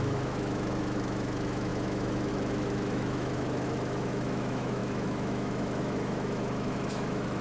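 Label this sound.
lawn mower engine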